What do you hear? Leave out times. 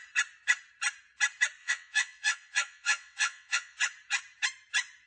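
Wild turkey yelps: a few single notes.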